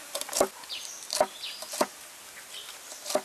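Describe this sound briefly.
Cleaver chopping yard-long beans on a wooden board.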